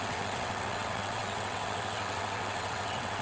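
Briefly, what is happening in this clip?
Farm tractor engine running steadily as it pulls a mechanical tree planter through the field.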